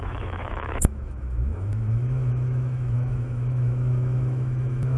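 Mazda Miata race car's four-cylinder engine heard from inside the cockpit, running steadily at low pace-lap speed; about two seconds in its pitch steps up and holds after a downshift from third to second gear. Over the first second there is a brief hiss that ends in a sharp click.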